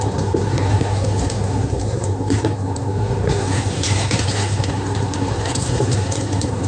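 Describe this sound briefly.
Syrniki (curd fritters) frying in hot oil in a pan: a steady sizzle with scattered sharp pops and clicks.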